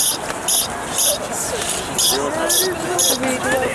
Richmond Terrace, Brighton, Vereinigtes Königreich - Brighton - the Level - sounder preperation
In Brighton at the Level - a public playground - here a short recording of the preperation of a group of art students for their presentation at the Brighton sound art festival
soundmap international:
social ambiences, topographic field recordings
South East England, England, United Kingdom, 18 March 2022